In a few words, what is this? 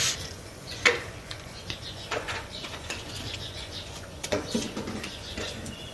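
finch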